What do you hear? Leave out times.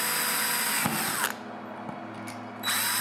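Cordless drill with a thin twist bit drilling through a metal support plate into an aluminium door profile.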